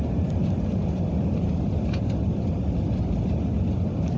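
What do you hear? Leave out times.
Steady, deep cabin noise of an Airbus A320-family airliner's jet engines and airflow during the climb just after takeoff.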